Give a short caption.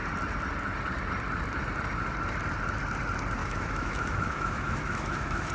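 A Ford C-series fire truck's diesel engine running steadily, with a steady high whine over it.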